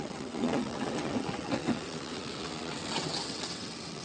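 Wheeled excavator's diesel engine running as its bucket digs into rocky ground, a steady mechanical rumble with more hiss from about three seconds in.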